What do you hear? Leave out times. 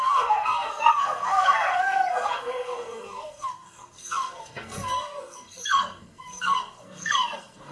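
A litter of collie puppies whimpering, squeaking and crying. Several voices overlap in long stretches, with quieter spells of single squeaks in between.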